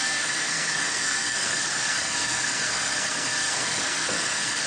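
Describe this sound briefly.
Paver shot blasting machine running: a steady loud hiss with a steady high tone and motor hum.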